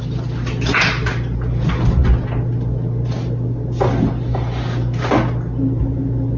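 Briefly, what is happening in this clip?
Groceries being put away in a refrigerator and kitchen cupboard.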